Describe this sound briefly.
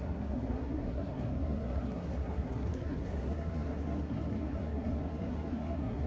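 Steady engine and road noise of a CDC Hillsbus city bus cruising, heard from inside the passenger cabin. The low engine hum shifts in pitch a few times.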